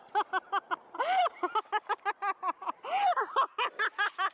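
A girl laughing hard in rapid, high-pitched bursts, about five a second, broken by two longer rising-and-falling squeals.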